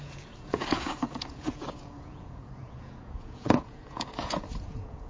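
Fuel injectors being handled by gloved hands, clicking and knocking as one is set down among the others on cardboard; the sharpest knock comes a little past halfway. A steady low hum runs underneath.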